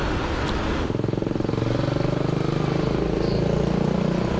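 Wind rushing over the microphone while a Yamaha FZ V3 motorcycle is ridden at speed. About a second in, this changes abruptly to the bike's single-cylinder engine running at a steady low pace.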